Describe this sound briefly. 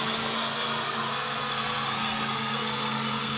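A vehicle engine accelerating hard through the gears: its pitch climbs and drops back at each of four shifts.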